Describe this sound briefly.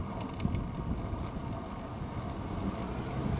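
Wind buffeting the microphone of a bike-mounted GoPro Hero 2 as the bicycle rides along, with rumbling road noise that swells and eases.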